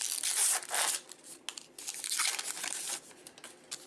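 A 2019 Topps Gypsy Queen baseball card pack's wrapper being torn open by hand, crinkling and tearing in two spells of about a second each.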